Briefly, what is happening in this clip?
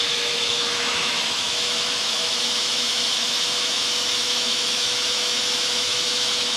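Wet/dry vacuum cleaner switched on.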